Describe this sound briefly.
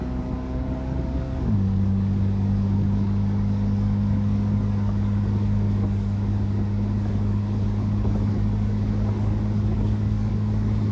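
Fiat 124 Spider's 2.0-litre twin-cam four, with a 34ADF carburettor and ANSA muffler, pulling at highway speed.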